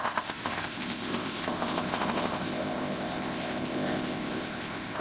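Adhesive seal tape being slowly peeled off a cardboard box: a faint, fine crackle, with a short sharp snap a little before the end.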